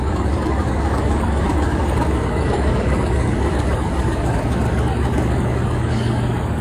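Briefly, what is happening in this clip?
Class 37 diesel locomotive 37422.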